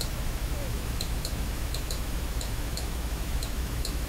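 Computer mouse clicking: about a dozen faint, irregular clicks while adjusting settings on screen, over a steady low hum.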